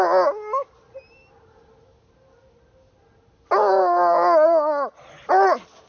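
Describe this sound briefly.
A coonhound baying on a training drag.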